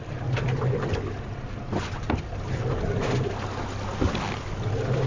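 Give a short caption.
A boat's engine idling, a steady low hum under wind and water noise. Several sharp knocks and clicks are scattered through it.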